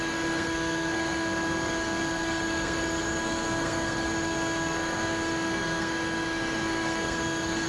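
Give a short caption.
Bixler 2 RC plane's electric brushless outrunner motor (NTM 35-30 1400kv) spinning a 9x6 propeller at steady throttle in flight: a steady, even whine over a rush of passing air, heard from a camera mounted on the plane.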